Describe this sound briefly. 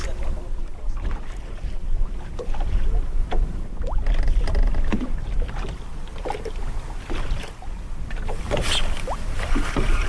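Small waves lapping and slapping against a bass boat's hull in irregular short splashes, over a steady low rumble of wind on the microphone.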